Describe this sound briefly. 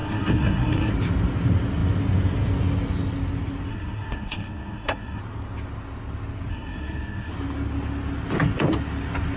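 Dodge Caravan's engine idling with a steady low hum, heard from inside the van.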